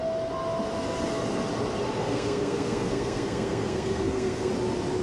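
Ex-JR 205 series electric commuter train running alongside the platform: a loud, steady rumble of wheels on rail with a steady whine that drops to a lower pitch about two seconds in.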